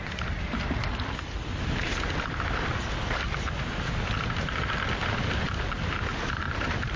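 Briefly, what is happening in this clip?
Wind buffeting the camera microphone and tyre rumble of a KTM Macina Kapoho e-mountain bike riding fast down a dirt forest trail, with frequent rattles and knocks from the bike over roots and bumps.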